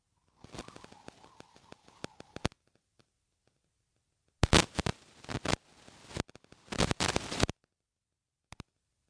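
Crackling, clicking noise on a phone's microphone in irregular bursts: one starting about half a second in, a louder run from about four and a half to seven and a half seconds in, and a short crack near the end, with dead silence between.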